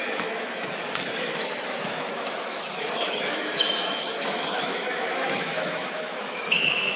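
Basketball shoes squeaking on a hardwood court: several short, high squeaks from about one and a half seconds in, over the steady background sound of a gym game with scattered light taps.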